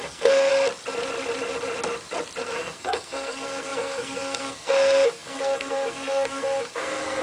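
Stepper motors of an FFF 3D printer whining as the print head makes its moves. The pitch jumps to a new note with each move, with short breaks between moves, and there are louder stretches about half a second and five seconds in.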